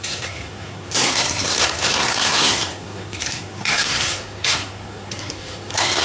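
Purple and yellow corn tortilla chips crackling and rustling as they are set by hand onto a ceramic plate, in several short bursts; the longest starts about a second in and lasts nearly two seconds.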